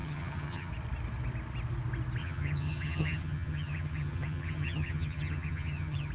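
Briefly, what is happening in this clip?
Young poultry, half-grown chicks and White Runner ducklings, peeping: many short high chirps scattered throughout, over a steady low hum.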